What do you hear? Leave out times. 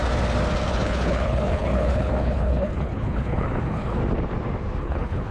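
Steady road noise of a car being driven: a low rumble with a faint, even hum over it.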